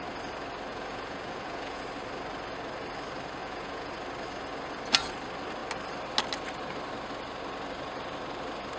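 Steady running of an idling vehicle engine, with a few sharp knocks: one about halfway in, another a second later, and a quick double knock near the end.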